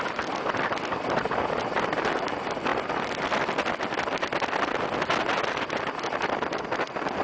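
Steady rush of wind buffeting the microphone, mixed with road noise from riding along a street.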